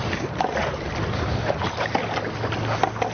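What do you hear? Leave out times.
Water splashing and rushing around a stand-up paddleboard under way as a double-bladed paddle strokes, with wind buffeting the microphone.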